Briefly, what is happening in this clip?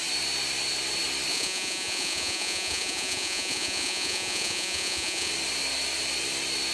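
Ninja 1500-watt countertop blender running steadily on its crush setting, blades churning ice and fruit for a smoothie, the contents now circulating freely after being stuck. A steady high whine sits over the motor noise.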